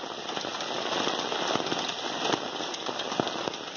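A hailstorm in full fall: hailstones striking hard surfaces in many sharp, irregular clicks over a steady rain hiss.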